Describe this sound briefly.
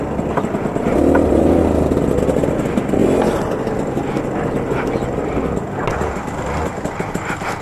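Rotax Junior Max single-cylinder two-stroke kart engine heard from onboard, its note falling as the kart slows.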